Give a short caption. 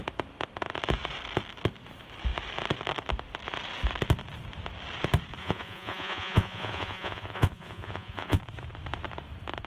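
Star mine fireworks barrage: a rapid, irregular run of shell launches and aerial bursts with crackling stars between the bangs.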